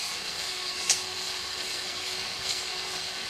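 Steady machine hum and hiss with a faint constant tone, broken by two light clicks.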